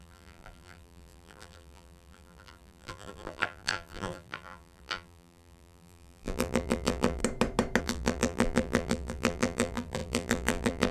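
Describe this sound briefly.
Small hammer peening a brass pin in a wooden straight razor handle.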